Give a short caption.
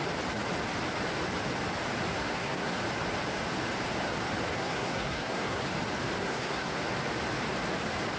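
Shallow rocky stream rushing steadily over stones and boulders, an even, unbroken water noise.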